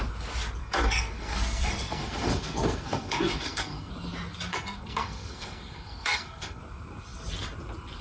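Spoons clicking and scraping against bowls as people eat, a scatter of light clicks and knocks with sharper ones about half a second in and about five and a half seconds in.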